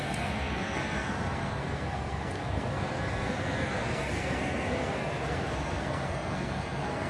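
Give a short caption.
Sanyo Shinkansen Nozomi train passing at speed.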